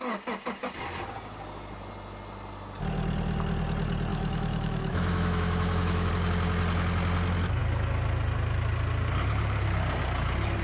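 1991 Case backhoe's diesel engine cranking and catching just after the start, then running steadily. It grows markedly louder in two steps as the machine drives up close, and its note changes again about two-thirds of the way through.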